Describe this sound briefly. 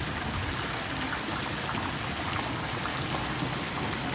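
Steady spatter of a pool fountain jet falling into the water.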